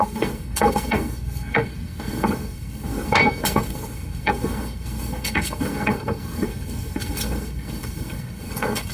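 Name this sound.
washboard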